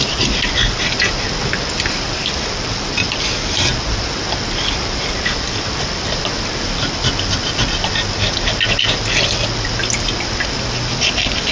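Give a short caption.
Kitchen knife cutting the rib bones away from a largemouth bass fillet on a cutting board: quiet scraping and small clicks.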